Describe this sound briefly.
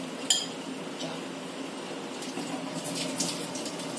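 A metal spoon clinks and scrapes against a cooking pot of water and rice, with a little sloshing.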